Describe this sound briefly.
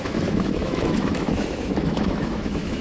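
Mountain bike disc brakes squealing: a high, steady whistle that comes and goes several times under braking.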